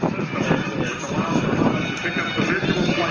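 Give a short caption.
Jet engine noise from an F/A-18 Super Hornet's twin General Electric F414 turbofans during a slow pass, heard under the steady chatter of a large crowd of spectators.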